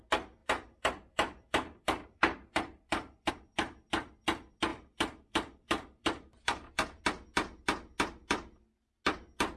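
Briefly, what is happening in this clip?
Claw hammer driving nails into wooden cladding planks.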